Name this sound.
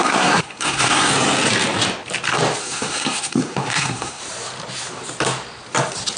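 box cutter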